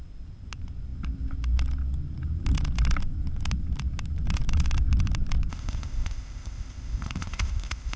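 Inside the cabin of a Porsche Macan driving on a rutted sandy dirt road: a heavy low rumble of tyres and suspension over the ground, with many sharp knocks and clicks as it bumps over ruts. The rumble and knocks are loudest in the middle.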